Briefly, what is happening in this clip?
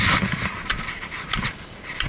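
Footsteps of hiking boots on a wet dirt-and-gravel path, heard as sharp, irregular clicks.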